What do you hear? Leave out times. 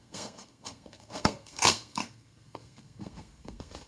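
Cardboard box and packaging being handled and opened: irregular rustling, crinkling and tearing, with scattered sharp clicks and knocks.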